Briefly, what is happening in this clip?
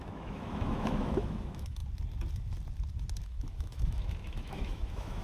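Wind buffeting the microphone with a heavy, steady low rumble, and scattered knocks and rustles as a person steps into a small plastic boat at the water's edge and sits down.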